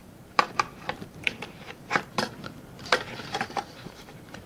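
A dozen or so light, irregular clicks and taps of crescent wrenches on the nut of a cable strain relief as it is tightened onto the printer's wiring whip.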